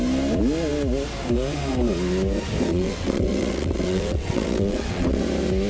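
A red Husqvarna motorcycle's engine revving up and easing off again and again, its pitch rising and falling in quick sweeps, heard close up from the handlebars.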